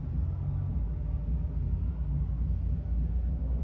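Street traffic: cars passing through an intersection, a steady low rumble of engines and tyres.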